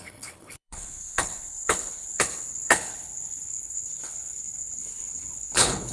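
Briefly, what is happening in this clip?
Insects shrilling in steady high tones.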